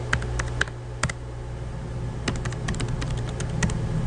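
Computer keyboard keys being typed in irregular clicks: a few keystrokes in the first second, then a quicker run of keys from about halfway through. A steady low hum lies underneath.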